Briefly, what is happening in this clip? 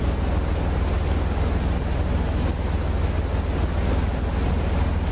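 Steady low rumble of a river tour boat's engine under way, with wind on the microphone.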